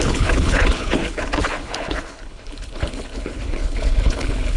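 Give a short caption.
2018 Norco Range full-suspension mountain bike descending rocky slickrock: tyres rumbling over stone and the bike rattling and clattering, with a few sharp knocks over ledges.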